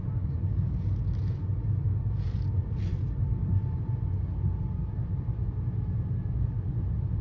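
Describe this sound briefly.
Steady low rumble of an NJ Transit Comet II/IV passenger coach running at speed, heard from inside the car: wheels on rail and car-body noise.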